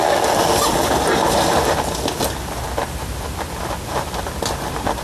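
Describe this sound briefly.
Rustling of edible packing filler and packaging as hands dig through a parcel.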